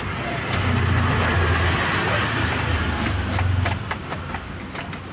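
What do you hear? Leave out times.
A sharp plastic click as the universal armrest box is pressed onto the car's centre console.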